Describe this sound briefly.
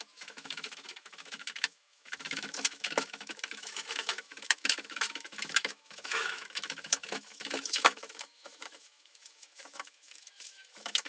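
Irregular clicks, taps, rattles and scraping of hands-on drywall work as a ceiling sheet is positioned on a drywall lift.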